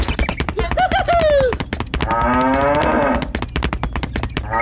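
Cattle mooing: a long, drawn-out moo from about two seconds in, and another starting near the end. A rapid run of sharp clicks with a short falling call fills the first two seconds.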